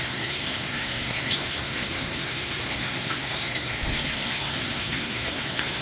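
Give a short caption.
A steady background hiss with a faint low hum.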